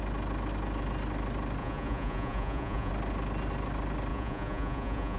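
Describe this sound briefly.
Vehicle engine running steadily, heard from inside the cab.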